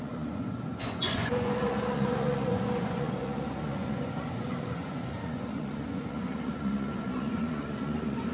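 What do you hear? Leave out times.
A steady low rumble like a nearby motor vehicle's engine.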